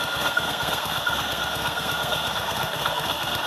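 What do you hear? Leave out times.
Cub Cadet 1882's Kohler M18 air-cooled opposed-twin engine idling steadily, an even run of firing pulses with no change in speed.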